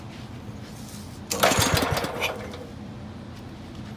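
Single-cylinder air-cooled Wisconsin engine being rope-started: one sharp pull on the wrap-around starter rope about one and a half seconds in. The engine turns over briefly through a few compression strokes and does not catch.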